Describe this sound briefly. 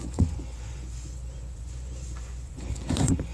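Handling noise close to the microphone: rustling and scattered sharp clicks and knocks as the camera is moved about.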